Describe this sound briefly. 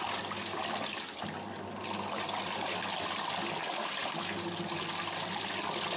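Top-loading washing machine in its wash cycle: water and clothes sloshing and splashing in the drum over a low motor hum.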